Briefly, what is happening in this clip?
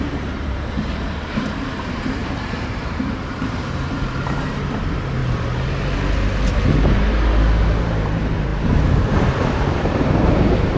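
City street traffic.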